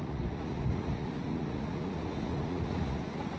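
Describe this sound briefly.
Hurricane-force wind and wind-driven heavy rain making a steady, even noise, with gusts buffeting the microphone.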